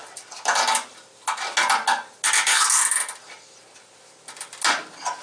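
Scattered light clinks, taps and rattles of metal and plastic parts as a car's front bumper cover and headlight are handled and fitted, with a brief scraping rustle about two and a half seconds in.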